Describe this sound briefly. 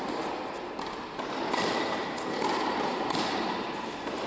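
Tennis ball struck by rackets in a rally in a large indoor tennis hall.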